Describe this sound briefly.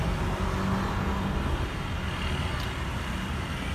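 A car driving, heard from inside the cabin.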